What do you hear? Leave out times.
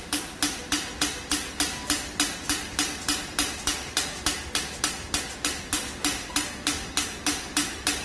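Valve of a Yanmar diesel generator cylinder head being hand-lapped into its seat with medium lapping paste.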